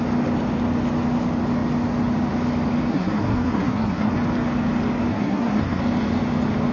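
Steady motor hum with one constant low tone, unchanging throughout.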